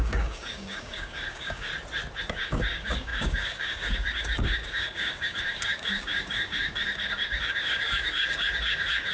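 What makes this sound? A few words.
animal call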